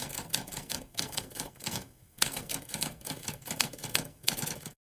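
Typewriter keys struck in a rapid run of clicks, with a short pause about two seconds in. The typing cuts off suddenly just before the end.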